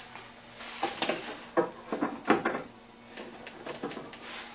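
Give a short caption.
Scattered clicks, knocks and light metal clatter of a hand-forged sheep wagon brake lever and its fittings being worked by hand.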